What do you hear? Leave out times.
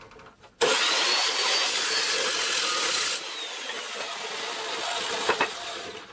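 Metal-cutting chop saw cutting steel stock. After a few light handling knocks.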